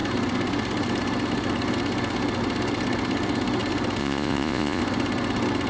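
A steady low drone with a hum of steady low tones beneath it, even in level throughout.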